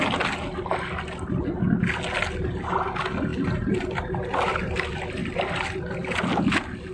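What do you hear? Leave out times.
Sea water splashing and rushing against the hull of a moving outrigger fishing boat in irregular surges, over the steady drone of its engine.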